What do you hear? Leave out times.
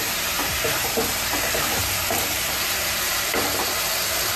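Spice paste with cashews and raisins sizzling in oil in a non-stick kadai, stirred with a wooden spatula that scrapes and knocks against the pan several times over a steady frying hiss.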